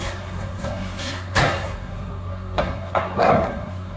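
Jeep XJ hood being lifted and propped open: a few clunks and rattles of the sheet-metal hood and its hinges, one about one and a half seconds in and a quick cluster around three to three and a half seconds, over a steady low hum.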